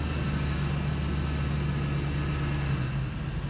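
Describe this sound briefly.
Square-body GM plow truck's engine idling steadily.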